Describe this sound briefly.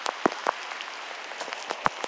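Footsteps crunching irregularly through dry leaf litter and grass, over the steady rush of a creek.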